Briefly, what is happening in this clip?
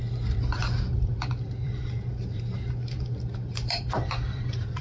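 Metal spoon clinking and scraping against the inside of a tin can while stirring a thick paste of cornstarch, acrylic paint and glue.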